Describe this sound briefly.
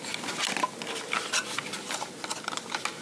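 Scattered light clicks and taps of hands handling a small white plastic drone, its arms and propellers knocking as it is turned over.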